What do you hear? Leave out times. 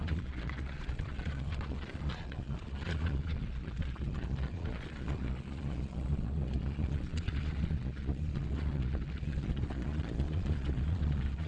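Mountain bike rattling and its tyres crunching over a loose rocky trail, full of small knocks and clatters.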